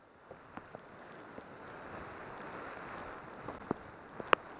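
Rain: a wet hiss that swells through the middle, with scattered raindrop taps on the camera and one sharp tap about four seconds in.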